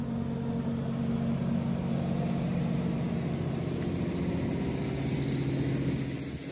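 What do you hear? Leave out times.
Trailer-mounted generator engine running with a steady hum.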